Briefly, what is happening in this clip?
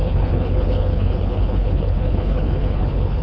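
River passenger launch's engine running steadily on a test run: a loud, even low hum with a steady higher tone above it.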